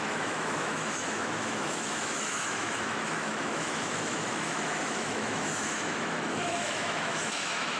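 Ice hockey play: skate blades scraping on the ice and sticks working the puck, as a dense steady noise with a few sharper scrapes, over a steady low hum.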